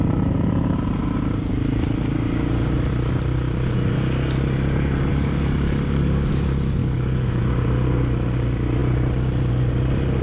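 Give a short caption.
Quad bike (ATV) engine running as it is ridden.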